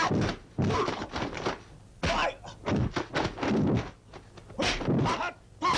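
Dubbed punch, kick and block impact effects in a kung fu film fight, a quick run of about eight heavy thwacks across six seconds.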